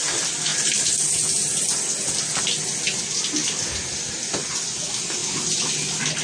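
Handheld shower sprayer running, its water hissing steadily against a dog's wet coat in a bathtub.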